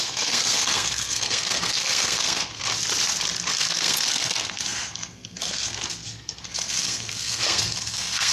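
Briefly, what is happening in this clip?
Plastic courier mailer bag crinkling and rustling as it is pulled open and handled.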